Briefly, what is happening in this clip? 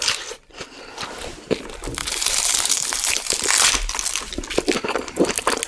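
Close-miked eating of deep-fried whole chicken and a fried cheese ball.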